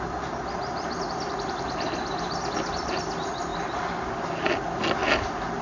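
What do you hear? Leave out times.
Steady background noise of a home room with no speech.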